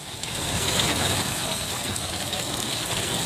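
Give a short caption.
Steady rain falling on wet concrete and puddles, a constant hiss and patter.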